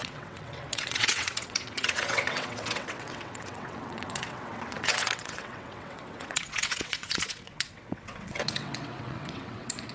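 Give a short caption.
Boiled snail shells clattering against a stainless steel pot and ladle as the snails are scooped out and handled.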